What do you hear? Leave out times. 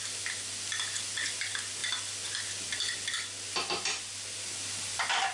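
Grated carrots, onion and diced pepper frying in clarified butter in a pan, sizzling steadily while a wooden spatula stirs and scrapes through them.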